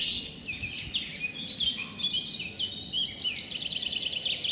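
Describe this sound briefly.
Woodland dawn chorus: several songbirds singing at once.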